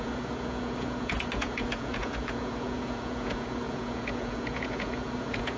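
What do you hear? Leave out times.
Typing on a computer keyboard: several short runs of keystrokes with pauses between.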